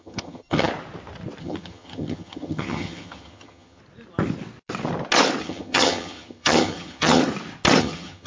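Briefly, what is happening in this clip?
5.56 mm M4 carbine fire on an open range.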